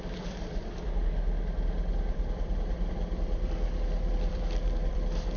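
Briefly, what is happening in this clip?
Diesel engine of a Kobelco SK485 excavator (345 hp) idling steadily, with a constant low hum and a few light clicks.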